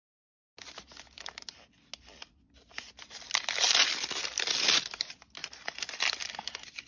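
Plastic blind-bag packaging crinkled and torn open by hand, starting just under a second in. Sharp crackles and clicks build to the loudest tearing and crinkling about halfway through, then continue more lightly.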